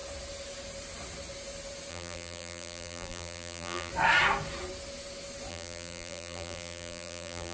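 Haas VF-0E vertical machining center running with a steady hum on one even tone. About four seconds in comes a short, loud burst of hiss.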